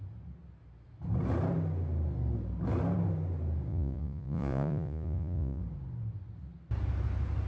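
BMW M550i's twin-turbo V8 with its muffler deleted, blipped from idle three times, each rev climbing quickly and falling back. About six and a half seconds in, the sound changes abruptly to a steady, louder low idle rumble.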